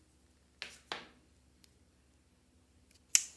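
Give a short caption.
A clear plastic slime jar being handled and its screw lid opened.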